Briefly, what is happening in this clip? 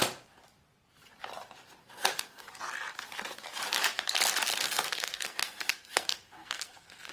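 Crinkly blind-box packaging being torn open and handled.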